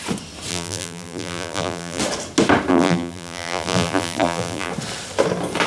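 Black rotary desk telephone being handled and fiddled with: irregular clicks and light knocks of plastic and metal.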